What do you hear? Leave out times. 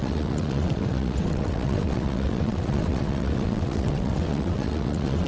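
Steady low rumble of a vehicle's engine and tyres on the move, heard from inside the cabin.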